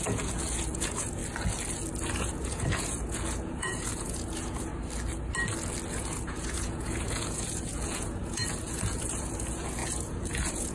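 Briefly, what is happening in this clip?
A spoon stirring and folding a thick crab cake mixture in a glass bowl, with irregular clinks and taps of the spoon against the glass.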